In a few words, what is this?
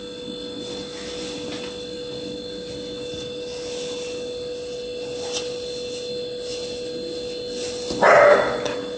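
dog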